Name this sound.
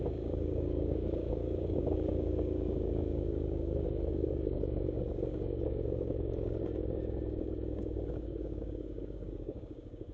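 motorcycle engine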